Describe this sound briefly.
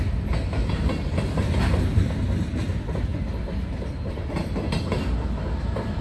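Freight train of covered hopper cars rolling past close by: a steady rumble of steel wheels on the rails, with repeated clicks and clacks as the wheels cross rail joints.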